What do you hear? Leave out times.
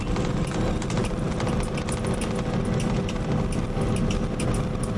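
Box truck on the road, heard from the cab: steady engine and road rumble with a rapid, irregular clatter of clicks and rattles.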